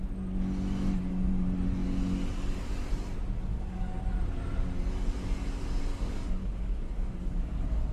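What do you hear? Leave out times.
Car engine heard from inside the cabin while driving on a race track, its note rising and falling several times as the throttle and gears change, over a steady low road rumble.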